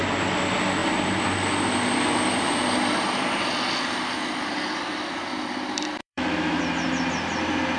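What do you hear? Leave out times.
TransPennine Express Class 185 diesel multiple unit running close past the platform, a steady low diesel engine drone with a high thin whine that climbs slowly in pitch.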